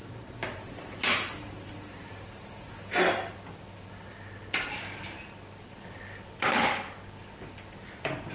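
Thermal cooker's plastic outer lid and carry handle being handled: a handful of separate clacks and knocks a second or two apart, the loudest about six and a half seconds in.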